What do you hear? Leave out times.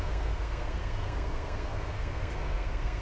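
Cabin noise inside a 500 series Shinkansen passenger car in motion: a steady low rumble.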